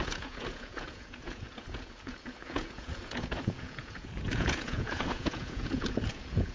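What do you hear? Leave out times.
Mountain bike descending rough dirt singletrack: tyres rolling over dirt, roots and rocks, with the bike frame and parts rattling and many small knocks, and wind rushing over the microphone.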